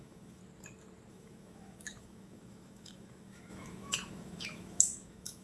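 Eating sounds close to the microphone: scattered soft mouth clicks and smacks about once a second, the loudest a sharp click about four and a half seconds in.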